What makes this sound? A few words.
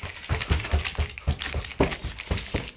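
footsteps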